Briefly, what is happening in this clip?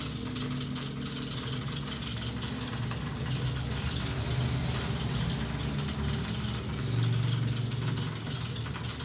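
Machine-shop machinery running.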